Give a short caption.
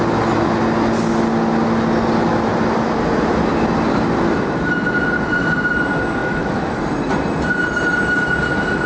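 New York City Subway R160A cars running along the track: a steady rumble of wheels on rail with a low hum from the train.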